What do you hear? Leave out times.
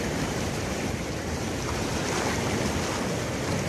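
Steady, loud rushing noise of wind on the microphone mixed with the flooded river's water.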